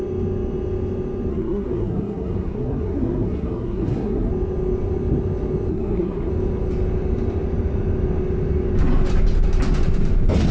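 Cabin noise of a LiAZ-6274 electric bus under way: a steady hum with one unchanging tone over a low rumble. From about eight and a half seconds in it turns louder, with a run of rattles and knocks from the bus body.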